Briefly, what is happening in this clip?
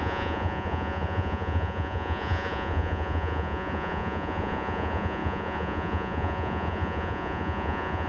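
Paramotor's two-stroke engine and propeller running steadily in flight, heard from the pilot's harness.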